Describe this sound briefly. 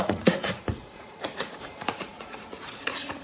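Candle packaging being handled as the next candle is taken out: irregular rustling with small clicks and knocks.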